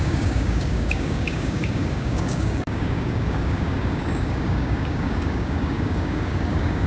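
Steady city street traffic noise: a continuous low rumble of cars passing on a nearby road.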